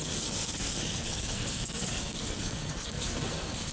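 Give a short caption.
A crowd of three-day-old laying-breed ducklings peeping together in a dense, high chatter.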